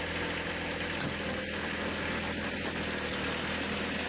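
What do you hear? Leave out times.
Kubota tractor's diesel engine running steadily at idle.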